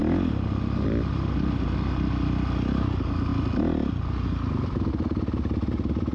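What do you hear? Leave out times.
Honda dirt bike's engine running under the rider, heard up close.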